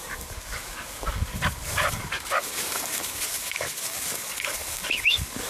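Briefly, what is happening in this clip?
Dogs playing and scuffling on grass, with short scattered noises of movement.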